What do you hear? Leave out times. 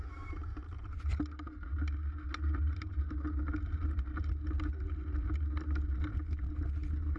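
Wind buffeting a GoPro Hero 3 camera in its housing on a moving mountain bike, a steady deep rumble, with frequent clicks and rattles as the bike and camera jolt over a rough dirt trail.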